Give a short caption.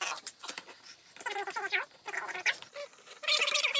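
Workshop assembly sounds, played sped up: a cordless drill driving screws, with parts being handled against a wooden backboard. The result is rapid clicks and clatter mixed with high, squeaky chirping.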